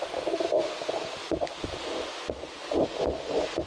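Handheld microphone being gripped and handled: a few sharp knocks, most of them in the second half, over dull rubbing noise.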